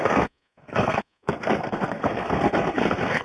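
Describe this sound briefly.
Sound of a played recording from a crashed Tesla's fire scene: a loud, rough noise with sudden pops and bangs, dropping out briefly a few times.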